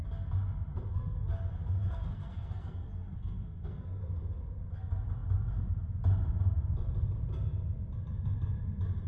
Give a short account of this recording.
Nagranie zrealizowane mikrofonami kontaktowymi. Spacery Dźwiękowe w ramach pikniku Instytutu Kultury Miejskiej